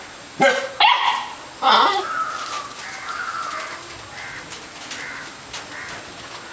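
A large dog barking behind a kennel gate: three loud barks in the first two seconds.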